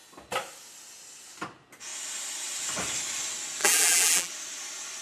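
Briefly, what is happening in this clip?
Tormach CNC mill's automatic tool changer cycling with a few clunks.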